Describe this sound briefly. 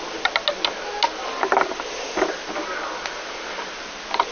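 Scattered light clicks and taps of rubber loom bands being stretched with a hook onto the plastic pegs of a loom, some in quick little clusters, over a faint steady hiss.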